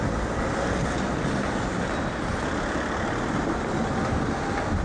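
Cars driving across the level crossing: engine and tyre noise of road traffic, with a couple of louder bumps near the end.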